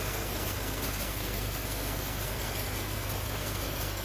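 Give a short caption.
Compact Prime combine harvester running under load while cutting and threshing soybeans: a loud, steady drone of engine and threshing mechanism with a strong low hum.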